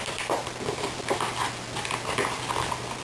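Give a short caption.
A sheet of A4 paper being creased and pressed into a sink fold by hand: irregular small crisp crackles and rustles as the layers are pushed and flattened, over a faint steady low hum.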